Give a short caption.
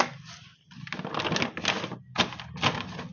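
A brown paper bag rustling and crinkling in irregular bursts as it is pressed and smoothed flat inside a plastic pet carrier.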